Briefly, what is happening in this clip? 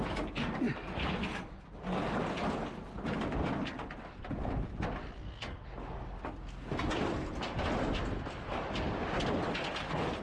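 Scrap metal being unloaded by hand: sheet-metal panels and other pieces clanking and banging against each other and the truck bed as they are pulled out and dropped, a long run of knocks and clatters.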